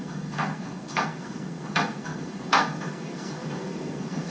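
Four short clacks of a shovel and its rack-mounted shovel holder being handled on a roof rack platform, the last the loudest, over a steady low hum.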